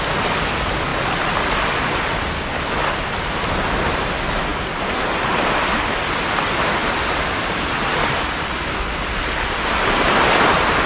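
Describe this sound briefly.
Sea water washing and wind buffeting the microphone, a steady rushing noise with a low rumble.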